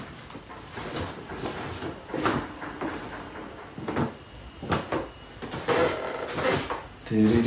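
Scattered knocks and clatters in a small room, with faint voices.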